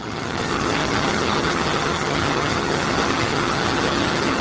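Steady rush of a fast-flowing creek running white over rapids, fading in at the very start.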